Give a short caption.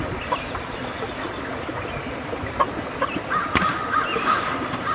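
Birds calling at dawn.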